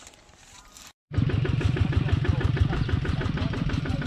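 After a brief cut about a second in, a walking tractor's small engine runs steadily with a fast, even chugging beat.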